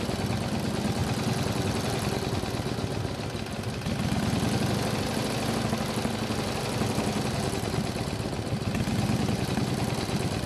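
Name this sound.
motorcycle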